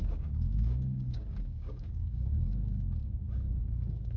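Car engine and road rumble heard from inside a moving car, the engine note rising and falling a few times as it changes speed.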